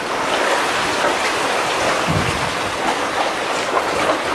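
Small waves washing and splashing at the water's edge: a steady wash of water with a few sharper splashes.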